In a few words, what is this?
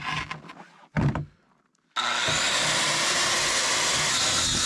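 circular saw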